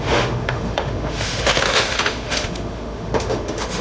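Paper rustling and crackling in short bursts as printed sheets are handled and a page of an altered book is turned.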